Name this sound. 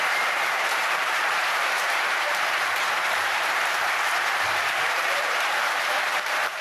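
audience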